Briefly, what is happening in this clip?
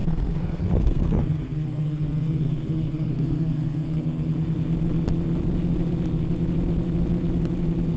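Quadcopter's electric motors and propellers droning steadily in flight.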